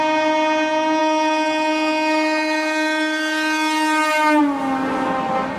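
An Indian Railways electric locomotive's horn is held in one long blast as a superfast express approaches at speed. Its pitch drops sharply about four and a half seconds in as the locomotive passes. The rushing rattle of the LHB coaches going by follows.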